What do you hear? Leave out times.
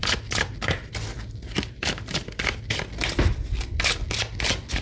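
A deck of tarot cards being shuffled by hand.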